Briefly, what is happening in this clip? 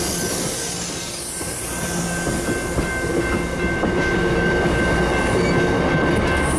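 Bilevel commuter rail coaches rolling past at close range, wheels rumbling and clacking over the rails, with a steady ringing from the grade-crossing signal.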